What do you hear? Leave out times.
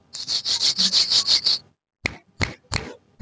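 Hands making a series of about ten sharp snapping clicks, spaced irregularly.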